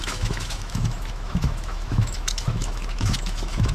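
Walking footsteps, dull thuds at a steady pace of about two a second, with light clicks and scuffs over them.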